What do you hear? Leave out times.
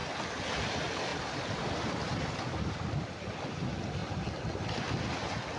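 Small sea waves breaking and washing over shallow rocks, with wind buffeting the microphone.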